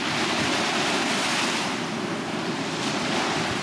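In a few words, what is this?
ocean waves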